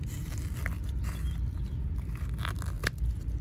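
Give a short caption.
Thick cassava root rind being peeled and torn off by hand, with a few sharp cracks as the peel splits away from the flesh, over a low steady rumble.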